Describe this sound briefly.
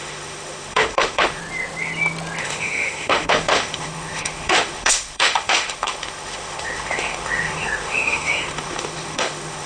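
Steel hammer knocking 10 mm wooden dowels into snug 10 mm holes drilled in marine plywood. The sharp knocks come singly or in quick runs of two to four, with pauses between.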